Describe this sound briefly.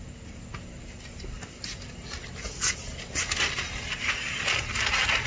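Brown masking paper rustling and crinkling as it is handled and spread out, with scattered small clicks and two longer stretches of denser crackling.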